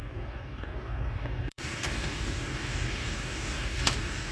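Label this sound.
car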